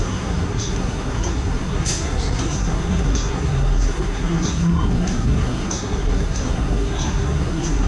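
Interior of a 2016 Nova Bus LFSe electric bus: a steady low rumble, with a light tick repeating about one and a half times a second and a sharp click about two seconds in.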